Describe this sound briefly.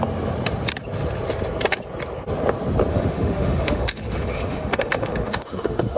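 Skateboard on concrete: wheels rolling, sharp clacks of the board popping and striking, and the deck scraping along a concrete ledge in a noseslide.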